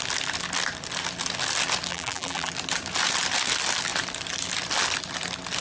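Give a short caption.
Thin clear plastic bags crinkling and rustling in irregular bursts as hands rummage through a large bag of small zip-lock packets of diamond painting drills.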